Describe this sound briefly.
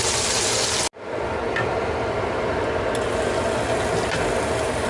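Meatballs sizzling in hot oil in a nonstick frying pan, a steady loud hiss.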